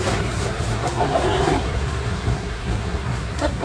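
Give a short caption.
Marans chickens clucking.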